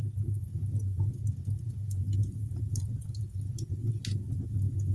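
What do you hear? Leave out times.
Wood fire crackling, with irregular sharp pops over a steady low rumble.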